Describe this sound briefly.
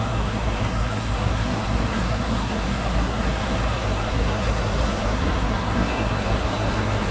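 Diesel engine of a Zoomlion 70-metre truck-mounted concrete pump running steadily, powering the hydraulics that unfold the boom.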